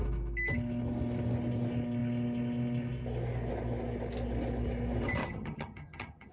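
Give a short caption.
Microwave oven running with a steady electrical hum, heard from inside the oven cavity where the recording phone sits. A few clicks and a knock and a keypad beep come as it starts.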